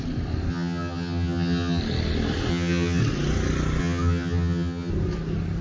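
Heavy cargo truck's engine running at low speed, its sound swelling a little around the middle.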